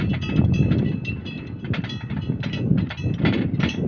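Light metal clinks and taps, several a second and irregular, with a faint ring, as steel anchor bolts and their template plate are knocked and adjusted by hand. A steady low rumble runs under them.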